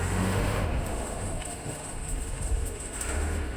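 Nissan Pathfinder SUV engine running at low revs, a steady low hum with slight rises in pitch as it gets ready to pull away.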